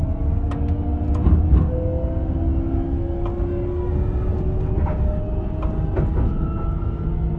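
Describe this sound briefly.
Toshiba GTO-VVVF inverter and traction motors of a JR Shikoku 8000 series train whining in several slowly rising tones as it accelerates, over the low rumble of the running gear heard from inside the car. Occasional sharp clicks.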